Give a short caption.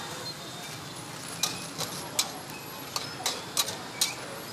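Metal ladle striking and scraping a steel wok while stirring food in sauce: a series of sharp metallic clinks, about seven, spread irregularly over a steady background noise.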